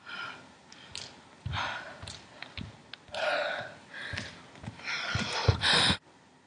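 A woman's breathing, gasps and sighs after dancing, with a few soft footfalls as she walks across the studio floor; the sound cuts off suddenly near the end.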